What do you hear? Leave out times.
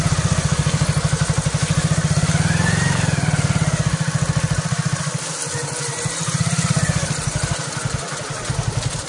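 Motorcycle engine running at low road speed over a rough, rutted mud road.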